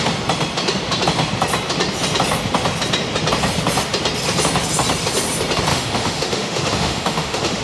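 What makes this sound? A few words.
freight train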